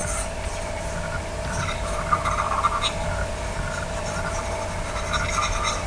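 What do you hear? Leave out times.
A pen stylus scratching in short irregular strokes across the surface of a drawing tablet, over a faint steady electrical hum.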